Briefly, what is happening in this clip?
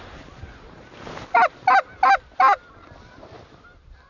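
Canada goose honks in two quick, evenly spaced runs.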